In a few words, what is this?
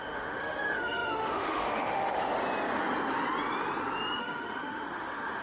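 police siren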